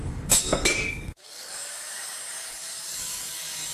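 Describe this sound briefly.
Handheld angle grinder with a thin cut-off disc cutting 45-degree notches into stainless steel angle: a steady high hiss over the motor whine, with a few short breaks.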